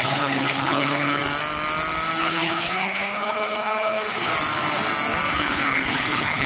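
Small model engine of a radio-controlled airboat spinning its caged air propeller, the pitch climbing as it is throttled up from about two and a half seconds in and dropping back a second and a half later.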